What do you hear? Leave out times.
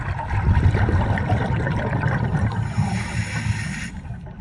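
Scuba breathing heard underwater.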